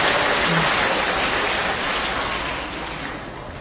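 A large audience applauding, the clapping thinning and fading out near the end.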